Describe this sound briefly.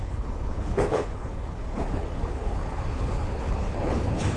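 Tokyu 3020 series electric train running, heard from the passenger area behind the driver's cab: a steady low rumble with the wheels clicking over rail joints and points many times.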